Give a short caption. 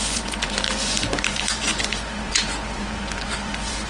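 Paper being folded and handled on a wooden tabletop: scattered light taps and paper rustles.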